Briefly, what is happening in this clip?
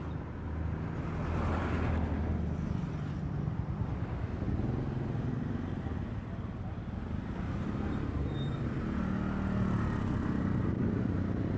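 Motor scooter engine running on the move, its pitch rising and falling with the throttle, over a steady haze of road noise.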